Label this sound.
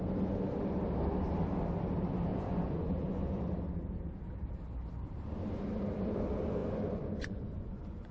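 road traffic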